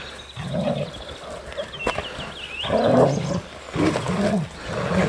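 Hovawart dog growling in play while tugging on a toy: a run of low, rough growls, each about half a second long, coming roughly once a second.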